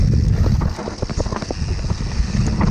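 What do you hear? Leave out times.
Mountain bike riding fast down a rough dirt trail: wind buffeting the microphone in gusty swells, tyres rolling over dirt and stones, and the bike clattering and rattling with many short knocks over the bumps.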